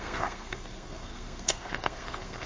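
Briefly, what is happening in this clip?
Handling noise as small plastic toy figures are picked up and moved across a diorama set of rocks and moss: a few scattered clicks.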